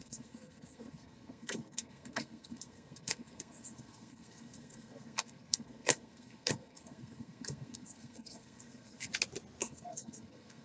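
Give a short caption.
Trading cards being handled on a table: scattered, irregular clicks and taps as cards are flipped, set down and sleeved.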